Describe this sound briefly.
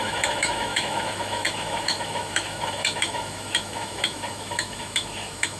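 Class 37 diesel sound from a model locomotive's DCC sound decoder, played through its small speaker.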